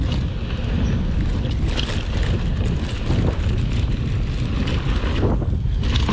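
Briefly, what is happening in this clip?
Mountain bike descending a dusty dirt singletrack at speed: heavy wind buffeting on the microphone over tyres running on dirt and the bike rattling and clicking over bumps. The noise drops away briefly a few times.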